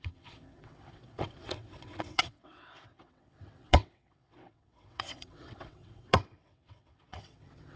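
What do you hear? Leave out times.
Heavy chopping knife with a quarter-inch-thick 1095 carbon steel blade (TOPS El Chete) chopping into a log.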